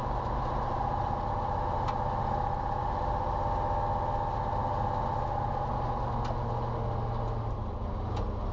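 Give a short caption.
Ural logging truck's YaMZ-238 V8 diesel running steadily while driving, heard close up from the hood.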